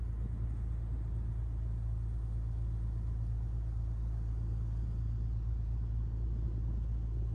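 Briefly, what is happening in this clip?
Sightseeing boat's engine and propeller running under way: a steady low drone that holds constant.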